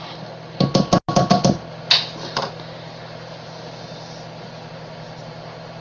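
A quick cluster of knocks and clinks, about a second in, as a measuring cup and utensils are handled against a saucepan and countertop, one knock ringing briefly; then only a steady low hum.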